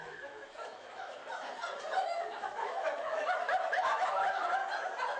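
Audience laughing and chuckling, the laughter swelling louder about halfway through.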